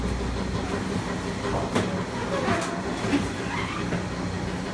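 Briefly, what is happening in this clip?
Sani-Tech 20 HP auger compactor running steadily with a constant hum while its auger screw draws in and crushes cardboard, with irregular cracks and creaks.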